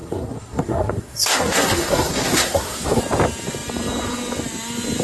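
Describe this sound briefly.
Mini wood splitter splitting firewood.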